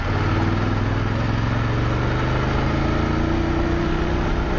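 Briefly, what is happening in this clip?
BMW F850GS Adventure's parallel-twin engine running at speed on a dirt road, over a steady hiss of wind and tyre noise. The engine pitch rises and falls with the throttle.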